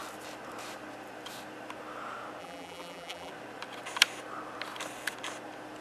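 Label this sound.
handling noise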